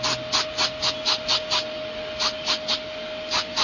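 Aerosol spray can of silver protective paint giving quick hissing squirts, about four a second, in three runs with short pauses between, coating a freshly welded nut and bolt.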